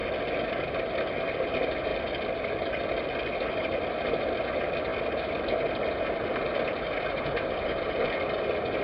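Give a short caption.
Steady machine hum with hiss, unchanging in pitch and loudness.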